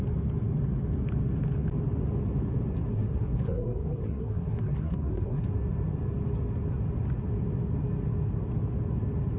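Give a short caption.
Jet airliner's engines at takeoff power, heard from inside the cabin: a loud, steady low rumble with a held hum over it, through the takeoff and initial climb.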